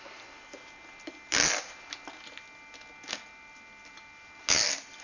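Rubber head-harness straps of a breathing-apparatus face mask pulled tight through their buckles: two short rasps, about three seconds apart.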